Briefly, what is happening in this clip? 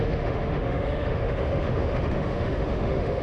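Steady rush of wind on a moving microphone, mixed with the running noise of a road vehicle, unbroken throughout.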